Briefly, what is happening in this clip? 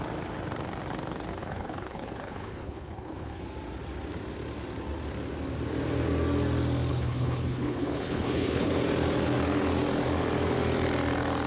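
Several go-kart engines running hard as a pack of racing karts goes round the track, their buzz swelling and fading as the karts pass close and move away.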